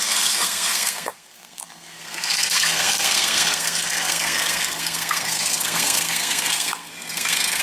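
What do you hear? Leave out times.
A car rolling slowly forward with its engine running, a low steady hum under a steady rough noise as the tyre moves over crayons on concrete.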